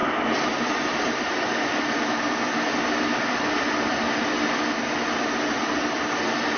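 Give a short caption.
Hitachi Koki RP35RYD2 dust collector switching on and running with a steady rushing suction noise and a faint hum.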